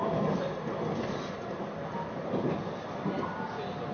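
Running noise inside a JR West 223 series 2000 electric multiple unit at speed: a steady rumble of wheels on rail, with a louder knock about half a second in and another a little past the middle.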